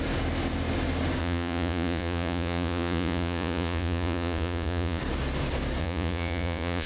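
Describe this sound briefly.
Volvo B7TL double-decker bus on the move, heard from the upper deck: steady engine drone with road and body noise.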